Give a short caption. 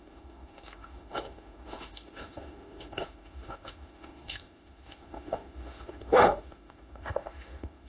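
Two people eating chicken biryani with their hands: quiet chewing and mouth sounds, broken by a few sharp knocks and clicks.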